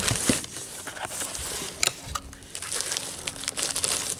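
Plastic wrapping and cardboard packaging crinkling and rustling as a boxed battery charger is handled and pulled out, in irregular crackles and clicks, with a sharper crackle about two seconds in.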